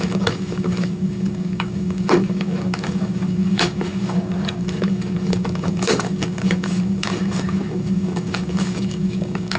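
Hands fitting a foam-and-fabric helmet cheek pad into the shell: soft rustling with scattered small clicks and taps, and three sharper clicks about two, four and six seconds in. A faint steady hum runs underneath.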